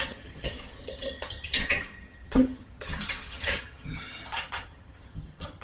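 Irregular metallic clinks and scrapes of a hand tool and parts knocking inside the metal housing of a Broan 655 bathroom heater and exhaust fan unit, a few of the clinks ringing briefly.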